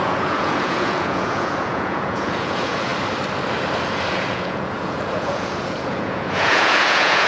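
Steady wind noise on the microphone, with a louder rush lasting about a second near the end.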